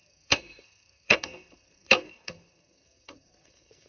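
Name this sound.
chopping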